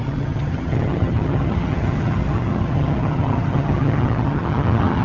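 Car traffic on a city street: steady engine and tyre noise, with a car coming close and its sound swelling near the end.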